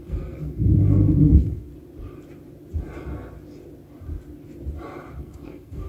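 A man breathing hard while recovering between burpees, with one longer, louder exhale about a second in and a few fainter breaths after it.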